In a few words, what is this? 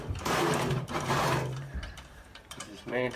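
lantern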